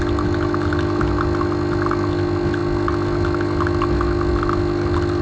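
Arissto Happymaker 2.0 capsule coffee machine brewing: its pump hums steadily as coffee streams into a ceramic cup, with small spluttering crackles throughout.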